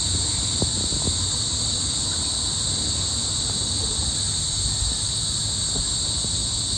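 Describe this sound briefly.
Steady, shrill chorus of insects at dusk, holding several high pitches without a break, over a low rumble.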